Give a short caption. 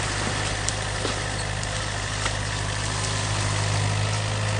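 New Holland mini excavator's diesel engine running steadily with a deep hum as the boom and bucket work.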